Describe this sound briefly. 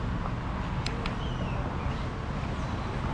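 Steady street traffic noise: a continuous low rumble of passing cars and buses on a busy road.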